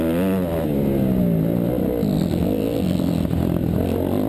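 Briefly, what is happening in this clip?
Motocross dirt bike engine under race load, revving up and falling back over and over as it accelerates out of corners and shifts gears. Loud and harsh through an action camera's microphone.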